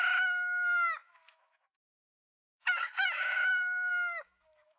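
Rooster crowing twice. The first crow is already under way and ends its long held note just over a second in; a second full crow starts about three seconds in, a few short opening notes then a long held note that drops off at the end.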